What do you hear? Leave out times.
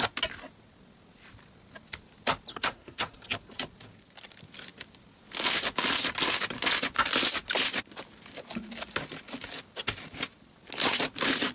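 Hands squishing, poking and kneading slime: a soft, quieter stretch first.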